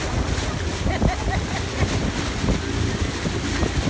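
Wind buffeting the microphone over the steady rush of a pontoon boat under way and its churning wake, with brief faint voices about a second in.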